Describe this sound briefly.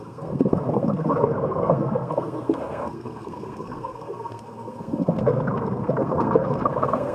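Scuba regulator exhaust.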